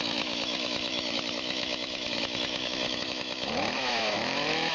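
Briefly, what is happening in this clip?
A 2006 STIHL chainsaw's two-stroke engine running cold, just after starting.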